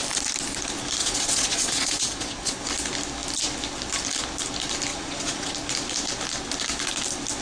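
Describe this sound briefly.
A foil trading-card wax pack crinkling as it is opened and the stack of cards is slid out of the wrapper.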